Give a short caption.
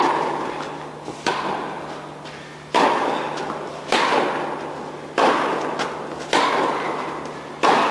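Tennis ball struck by rackets and bouncing on an indoor court during a rally.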